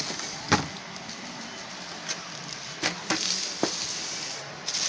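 Handling noises: a sharp knock under a second in and a few lighter clicks and taps against a plastic sewing machine body, with bursts of plastic packaging rustling.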